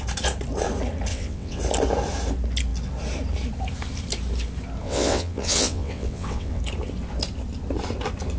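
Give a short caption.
Close-up mukbang eating of janchi guksu noodle soup and kimchi: chewing and mouth sounds, with scattered crunches and short clicks and scrapes of utensils on bowls.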